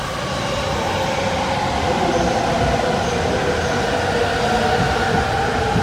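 JR East E231 series 500 electric commuter train pulling away and accelerating: the traction motors' whine rises slowly in pitch and grows louder over the rolling noise of the cars.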